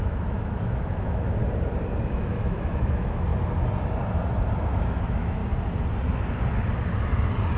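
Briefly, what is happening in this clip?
Boeing 737-800 airliner on final approach.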